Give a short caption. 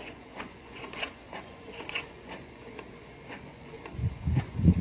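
Canon PIXMA all-in-one inkjet printer scanning and printing a copy. The mechanism clicks and ticks repeatedly, with two stretches of louder low whirring from the paper feed and carriage.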